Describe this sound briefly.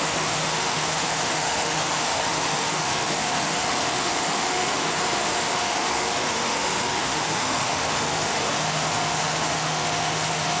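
Diesel engine of a portable band sawmill running steadily while the band blade cuts along a log, with a dense hiss of cutting over the engine tone.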